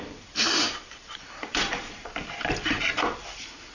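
Softwood boards being handled on a workbench: a few knocks of wood on wood and a short scrape of a board sliding just under a second in.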